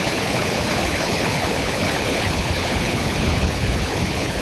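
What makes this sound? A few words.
stream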